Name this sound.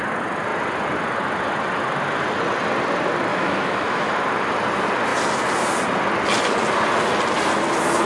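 traffic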